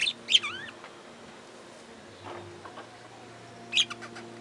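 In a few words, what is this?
budgerigar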